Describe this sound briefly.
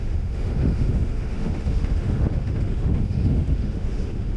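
Wind buffeting the microphone over the rattle and knocks of a mountain bike riding fast down a dirt trail.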